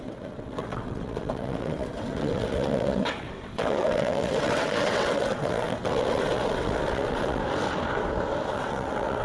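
Skateboard wheels rolling on street asphalt, with one sharp clack of the board about three and a half seconds in. After the clack the rolling is louder, as the board runs fast down a steep street.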